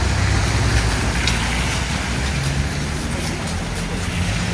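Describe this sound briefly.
Road traffic on a city street: a steady rumble of car engines and tyres with a low engine hum.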